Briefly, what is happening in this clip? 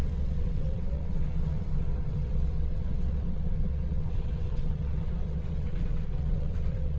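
Double-decker bus running, heard from inside on the upper deck.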